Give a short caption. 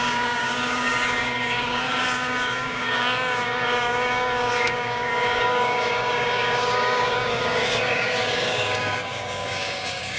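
Racing outboard hydroplane engines running flat out, a steady engine whine whose pitch drifts slowly up and down.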